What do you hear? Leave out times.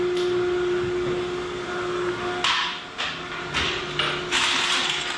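Machine-shop noise.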